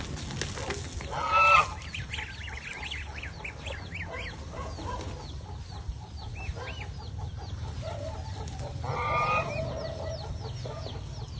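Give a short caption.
Domestic geese and goslings calling: a steady run of short clucking and peeping calls.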